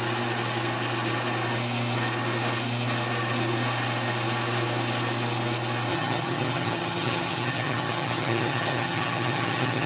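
Grizzly G1007 mill-drill running, its motor and spindle turning a boring head in a hole in a 6061 aluminum block: a steady low hum with an even whir above it, which stops abruptly near the end.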